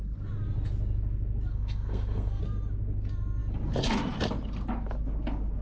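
Steady low rumble of a sailing yacht under way, with a few loud knocks about three and a half seconds in and again at the very end.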